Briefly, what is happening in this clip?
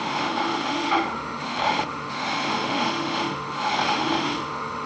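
Wood lathe running with a steady hum while the tip of a turning tool scrapes the spinning wooden sphere.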